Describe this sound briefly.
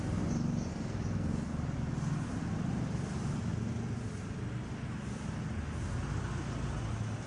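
A power hedge trimmer running steadily as it cuts the top of a Eugenia hedge, with a couple of sharp clicks.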